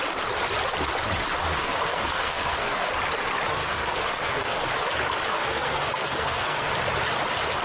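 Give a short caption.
Stream water running steadily, mixed with the swishing and sloshing of water and gravel swirled in a gold pan.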